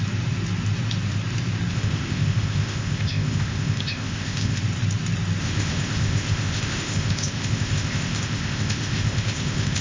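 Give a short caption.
Pumpkin slices sizzling in hot oil in a frying pan, a steady even sizzle with scattered small crackles, over a steady low hum.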